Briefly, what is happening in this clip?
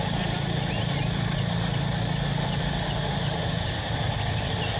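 Open-air ambience on a golf course: a steady low hum and hiss with a few faint, high bird chirps.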